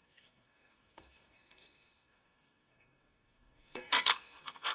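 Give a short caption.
Steady high-pitched chorus of insects.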